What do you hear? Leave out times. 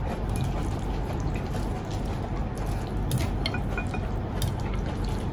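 Chopsticks mixing cold instant ramen noodles in a ceramic bowl: faint handling sounds with scattered light clicks of the chopsticks against the bowl.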